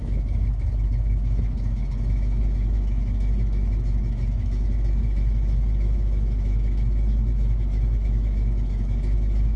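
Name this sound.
car exhaust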